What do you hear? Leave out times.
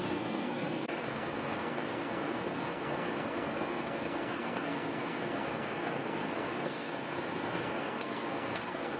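Corrugated-box flexo folder gluer running in production: a loud, steady mechanical din, with a few sharp clacks scattered through it.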